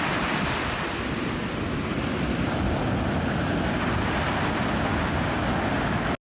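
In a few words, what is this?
ocean surf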